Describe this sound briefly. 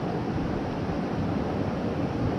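Small rocky trout stream rushing steadily over rocks and little cascades, heard close at hand as an even wash of water noise.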